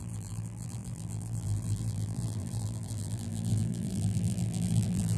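Car engines as cars roll slowly past at close range, a low, steady engine rumble that grows louder over the second half.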